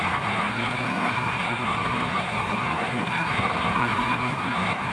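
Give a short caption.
Boeing 777's twin turbofan engines and the airflow past its belly on final approach with the landing gear down: a loud, steady rushing noise heard from outside the fuselage.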